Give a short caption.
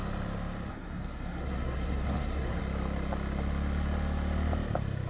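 A Bajaj Avenger cruiser motorcycle's single-cylinder engine runs steadily as it is ridden over a rough stony track.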